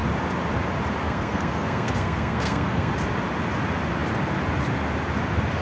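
Steady outdoor city ambience: a low rumble of road traffic, with light, high ticks at roughly two a second.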